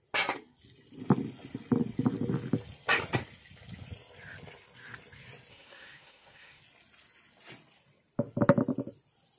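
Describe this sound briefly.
Water poured and splashing over a stone grinding slab and its stone roller as they are rinsed and rubbed by hand, with irregular splashes and knocks.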